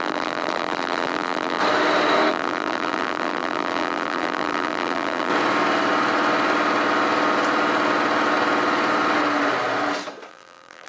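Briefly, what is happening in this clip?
Milling machine running with an end mill cutting a shallow step in a steel part, a steady machine sound with a constant hum and whine.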